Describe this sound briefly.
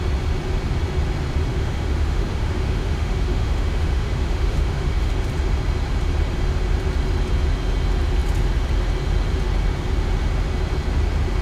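Steady in-flight noise on an Airbus A320 flight deck during descent: a deep, even rumble with a faint steady hum and a few thin tones above it.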